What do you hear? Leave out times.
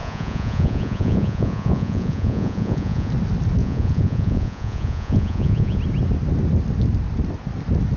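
Wind buffeting the microphone: a loud, uneven low rumble that surges and dips.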